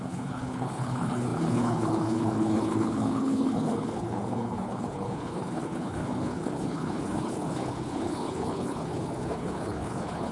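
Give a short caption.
Heavy diesel truck engines running under load as the trucks climb a steep grade in slow traffic. The engine note is steady.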